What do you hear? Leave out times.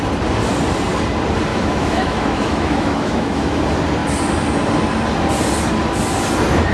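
New York City subway train running past along the platform, its wheels clacking over the rail joints over a steady rumble and a low motor hum.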